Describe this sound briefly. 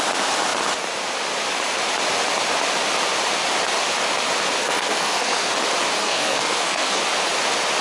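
Steady rain falling through the forest, a dense hiss full of pattering drops.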